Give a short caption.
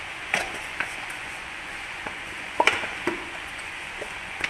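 A few light clicks and taps as a metal spoon and a plastic spice jar knock against a bowl while ground chili is added to flour.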